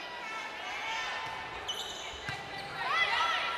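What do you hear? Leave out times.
Sounds of an indoor volleyball match echoing in a large arena: crowd and player voices, sneakers squeaking on the hardwood court, and the ball being struck as a rally starts.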